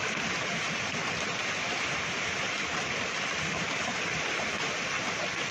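Steady faint hiss with scattered soft ticks.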